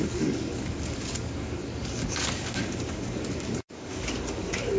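Domestic pigeons cooing softly, with a few light clicks. The sound drops out for an instant just before four seconds in.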